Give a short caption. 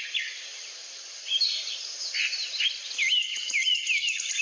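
Birds chirping and singing, many calls overlapping, with short repeated trills.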